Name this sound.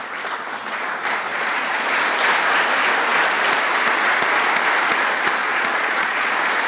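audience applause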